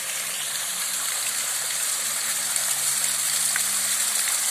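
Water of a tiered fountain falling from its upper bowl into the pool below, a steady splashing that grows a little louder.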